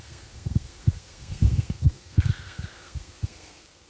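Irregular dull low thumps and bumps picked up by a handheld microphone as the person holding it moves, loudest about two seconds in.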